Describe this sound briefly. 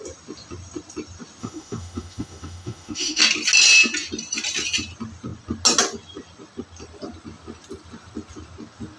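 A perforated steel skimmer clinking, knocking and scraping against a non-stick frying pan as malpua are turned and lifted out of hot oil. The knocks are scattered.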